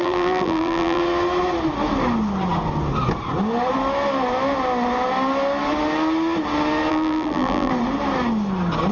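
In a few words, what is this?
race car engine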